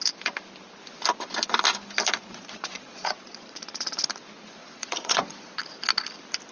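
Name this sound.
cordless drill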